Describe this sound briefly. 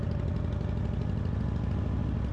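Harley-Davidson Fat Boy V-twin engine running steadily with a deep, even rumble.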